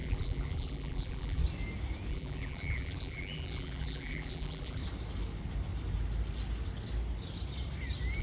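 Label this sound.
birds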